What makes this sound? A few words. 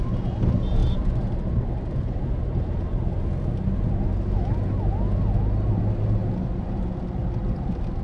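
siren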